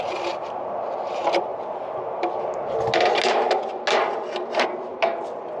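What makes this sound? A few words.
spirit level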